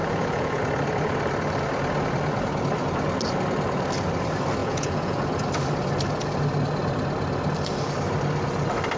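Steady car engine and tyre noise heard from inside the cabin of a car driving along a city street, with a few short clicks, the sharpest near the end.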